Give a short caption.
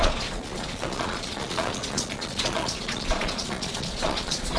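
Gas grill sizzling and crackling steadily as leftover chicken drippings burn and smoke on the grates, with a few soft low thumps.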